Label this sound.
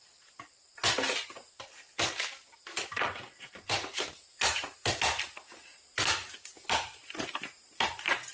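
chopping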